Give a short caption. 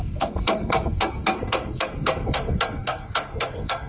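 Hammer blows on the steel planetary ring gear of a Cat 434E backhoe loader's wheel hub, tapping it into place.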